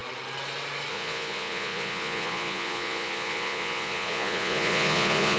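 Countertop blender running steadily, churning water and torn scrap paper into pulp. Its hum steps up in pitch about one and a half seconds in and grows louder near the end.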